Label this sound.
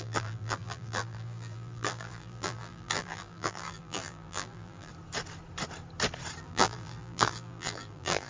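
digging tool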